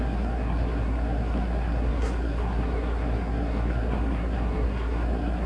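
Steady low mechanical hum with a constant drone and no other events: room tone.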